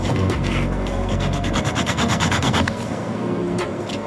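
A small machined PEEK plastic part rubbed quickly back and forth on a sanding block, a fast run of scraping strokes. The strokes pause about three seconds in, then a few more follow.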